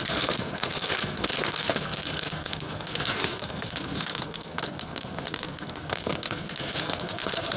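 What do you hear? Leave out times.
Small campfire of twigs and thin sticks crackling steadily, with dense, irregular snaps and pops.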